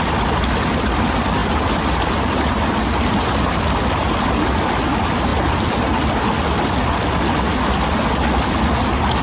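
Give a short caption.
Shallow rocky creek flowing over and between stones: a steady, even rush of running water.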